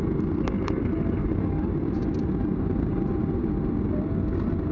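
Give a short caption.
Jet airliner taxiing, heard inside the cabin: the engines make a steady, low rumble at taxi power.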